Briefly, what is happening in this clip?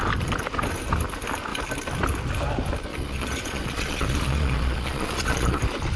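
Specialized Turbo Levo e-mountain bike being ridden over a rough trail: a steady rumble of tyres on dirt and rock, with constant knocks and rattles from the bike and wind buffeting the microphone.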